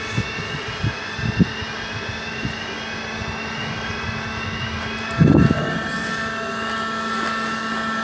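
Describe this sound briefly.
Swing-bridge road crossing warning alarm sounding a repeating warble over a steady machinery hum, with the barriers down and the lights flashing.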